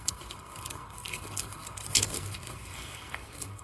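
Bearded dragon chewing a hornworm: faint, rapid crunching clicks, busiest about halfway through.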